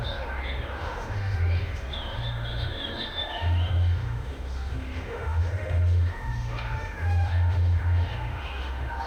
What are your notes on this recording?
over the past six weeks, since the beginning of the lockdown and social distancing regulations, "Brandheide radio" goes on air for 30 minutes form some speakers in one of the gardens. here we are listening to the special street mix from a little further down the road; the birds in some large old trees here seem to enjoy tuning in too...